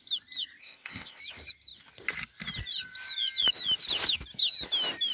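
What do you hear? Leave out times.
Young chickens peeping: runs of quick, high, whistling chirps that keep breaking off and starting again.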